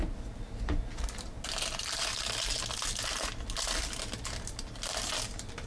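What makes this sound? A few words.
trading cards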